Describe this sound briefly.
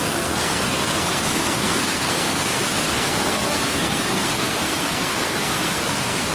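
Steady rush of a forest river cascading over rocks in rapids and small falls.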